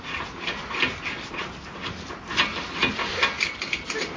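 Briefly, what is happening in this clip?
Ratchet wrench clicking in short runs, with light metal clinks, as the 14 mm lower slide bolt of a car's brake caliper is undone.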